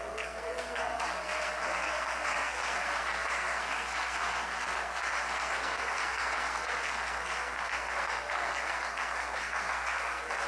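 Church congregation applauding: a steady, dense patter of many hands clapping that swells about half a second in and keeps going.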